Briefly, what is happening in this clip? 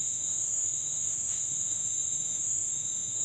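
Crickets singing in a steady, unbroken high-pitched drone, with a few faint clicks.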